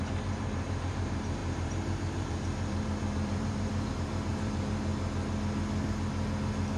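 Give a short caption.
A crane's engine running steadily, a low even drone.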